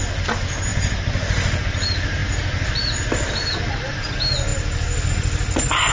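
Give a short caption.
A person chewing and handling raw leaves and small green fruits, with scattered small crunches and clicks. A small bird chirps over and over in the background, over a low steady rumble.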